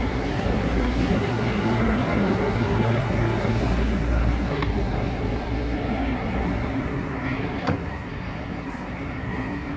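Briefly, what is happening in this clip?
Steady low rumble of background motor-vehicle noise.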